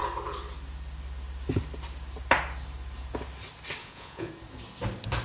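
Clicks and knocks from a plastic blender jar and its lid being handled, with the lid fitted back onto the jar near the end, over a low steady hum that stops about two-thirds of the way through.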